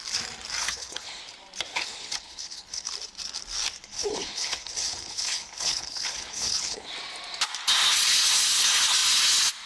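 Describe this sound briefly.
Scratchy scraping of a wire brush on a rusty cast-iron brake caliper.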